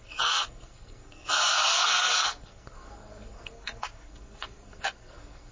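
Black & Decker 12-volt cordless drill/driver motor run in two short blips, then for about a second, spinning up with its chuck empty. Small clicks follow as a metal-drilling bit is fitted into the keyless chuck by hand.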